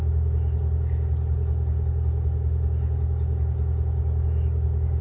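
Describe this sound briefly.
A steady low mechanical hum, unchanging throughout, with a few faint clicks and rustles over it.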